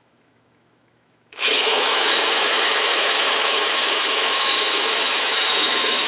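Corded electric drill starting suddenly about one and a half seconds in and running steadily, drilling a quarter-inch hole through a corner mounting hole of a bandsaw's base.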